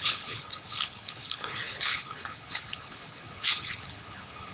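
Footsteps crunching on dry leaf litter and soil: irregular crisp crackles a second or less apart, over faint outdoor background noise.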